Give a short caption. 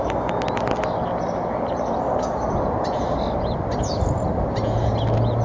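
Steady outdoor background noise, with faint high bird chirps and scattered small clicks throughout.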